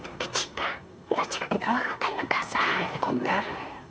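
A woman whispering in Spanish.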